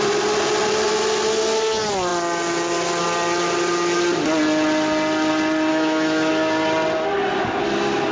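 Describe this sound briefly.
BMW S54 3.2-litre straight-six of an E36 M3 hillclimb race car at full throttle, the engine note climbing through each gear and dropping sharply at each shift, several times over, as the car runs past.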